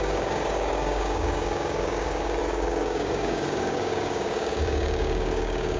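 PAZ bus diesel engine in runaway, running on its own at a steady high speed with fuel going in uncontrollably.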